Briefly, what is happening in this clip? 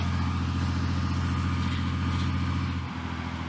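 Heavy tracked military vehicle's engine running at a steady speed.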